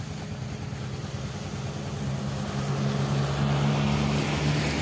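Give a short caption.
A motor vehicle engine running.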